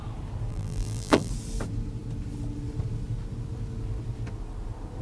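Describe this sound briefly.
Cabin sound of a Renault Twingo E-Tech electric car pulling away: a low road and tyre rumble with a faint steady hum.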